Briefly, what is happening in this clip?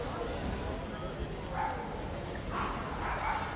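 Busy pedestrian street ambience: passersby talking.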